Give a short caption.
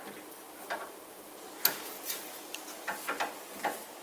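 Irregular light clicks and metallic ticks as the drill press chuck is turned and tightened by hand on a bit.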